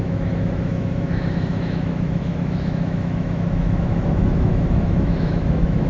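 Steady low rumble and hum under an even hiss, the rumble growing a little stronger about three and a half seconds in.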